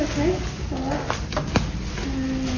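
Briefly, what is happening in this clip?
Low voices talking in the background.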